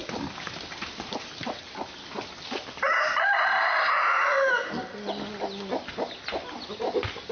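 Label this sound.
rooster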